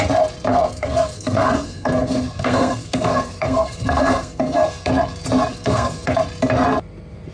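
A spatula stirring peppercorns dry-roasting in a granite-coated nonstick pan, with quick rhythmic scraping strokes about two or three a second. The strokes stop about six and a half seconds in, leaving only a faint steady hum.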